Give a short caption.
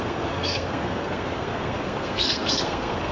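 Male Daurian redstart giving short, thin, high calls, about ten in all, spaced irregularly.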